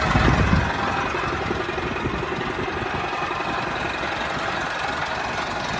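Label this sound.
tractor engine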